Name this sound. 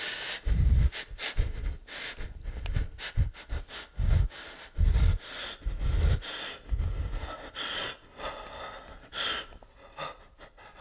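breathing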